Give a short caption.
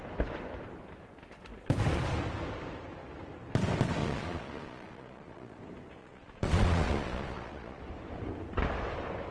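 Aerial firework shells bursting.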